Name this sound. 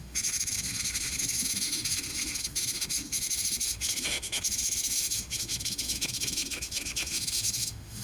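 marker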